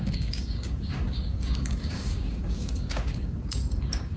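Scissors cutting paper: faint, irregular snips and clicks of the blades.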